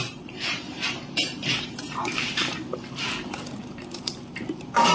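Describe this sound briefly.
A cat eating from a small saucer, lapping and chewing with many small wet clicks and smacks.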